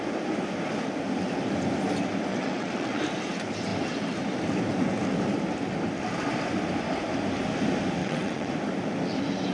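Sea surf washing on a rocky shore, with wind buffeting the microphone; a steady rushing noise with no lulls.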